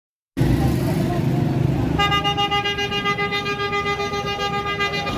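A vehicle horn held on one steady note for about three seconds, starting about two seconds in, over street noise.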